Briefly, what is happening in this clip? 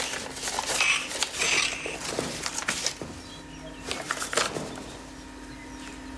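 Small zippered purse being rummaged through and banknotes handled.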